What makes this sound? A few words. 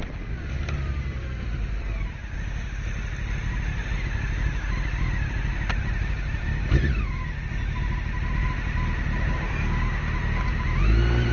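motorcycle engine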